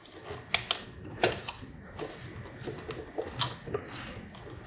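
Several faint, separate clicks from a nylon cable tie being pulled tighter to secure an aluminium radiator guard.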